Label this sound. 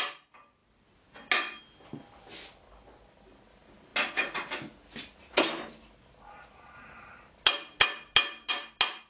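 hammer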